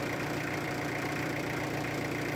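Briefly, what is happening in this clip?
UniCarriers forklift engine idling steadily, running on its own after its starter was repaired.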